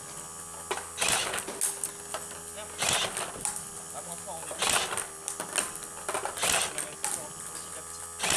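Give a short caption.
Table-tennis rally against a ball-feeding robot.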